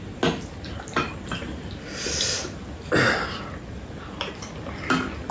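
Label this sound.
spoon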